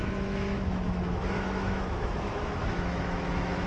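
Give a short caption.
Mini stock dirt track race car's four-cylinder engine running hard at high revs, heard from inside the cockpit over a haze of wind and tyre noise.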